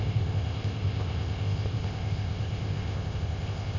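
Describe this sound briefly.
Motorboat engine running at a steady cruising speed, a constant low drone, with water rushing in the churning wake.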